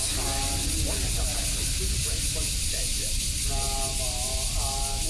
Temples nearby, Cicada sounds
Binaural recordings
Sony PCM D50+ Soundman OKM II SoundMap20120706-32)